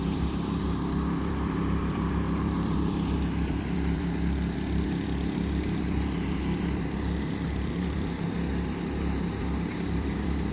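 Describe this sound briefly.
Petrol-engined walk-behind power trowels (helicopter trowels) running steadily while they float fresh concrete, with the nearest machine the loudest and others running behind it.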